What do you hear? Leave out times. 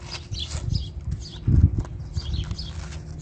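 Small birds chirping over and over in short falling notes.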